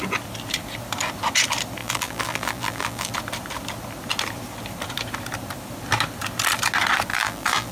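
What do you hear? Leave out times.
Small, irregular plastic clicks and taps from a Sony WM-EX85 cassette Walkman being handled, its casing, covers and switches clicked.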